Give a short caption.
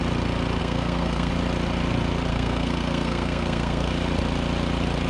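Gas-powered two-stage snowblower engine running steadily under load while its auger and chute throw deep fresh snow.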